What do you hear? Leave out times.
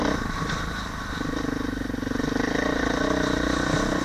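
Dirt bike engine running under way, its pitch rising and falling as the rider works the throttle on a rough trail, with a few knocks from the bike over bumps.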